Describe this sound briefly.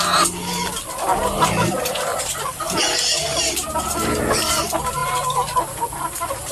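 A flock of caged laying hens clucking, many birds calling over one another.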